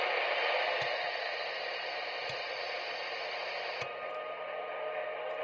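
Static hiss from a Realistic TRC-433 CB base station's speaker as it is stepped through the channels, with no station coming through. A short click comes with each channel step, three times about a second and a half apart, and the hiss changes after the last one.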